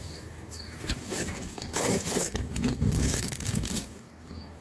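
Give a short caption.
Handling noise from a phone camera being picked up and repositioned.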